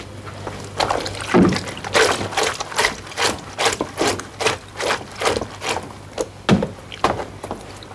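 Wet clothes being scrubbed by hand on a washboard in a wooden tub of water: a steady run of rubbing, sloshing strokes, about three or four a second, starting about half a second in.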